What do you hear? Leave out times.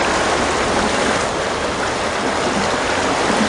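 Steady wash of sea waves against shoreline rocks, an even hiss with no distinct strokes.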